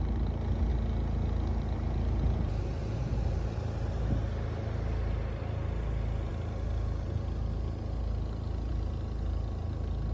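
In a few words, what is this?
garden tractor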